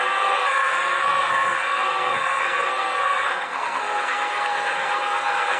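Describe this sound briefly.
Small electric motor of a toy plastic pottery wheel running, a steady whine that wavers slightly in pitch as the hands press on the spinning clay.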